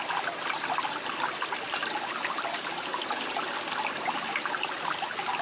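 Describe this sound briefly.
Steady watery rush of a shallow stream.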